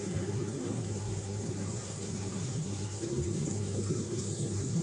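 Electric potato peeling machine running: a steady motor drone, with potatoes churning in the abrasive drum and water pouring in.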